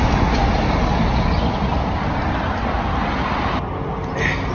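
Steady outdoor background noise: a low rumble with a hiss over it, unbroken by any distinct event.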